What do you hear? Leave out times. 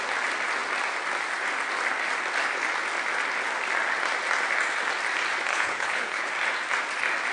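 Audience applauding steadily: dense, even clapping from a large crowd.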